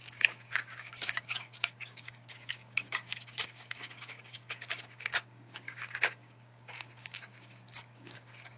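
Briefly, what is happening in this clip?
Straight-edged razor blade in a scraper handle scraping and shaving 3D-printed plastic parts to clean off leftover support material.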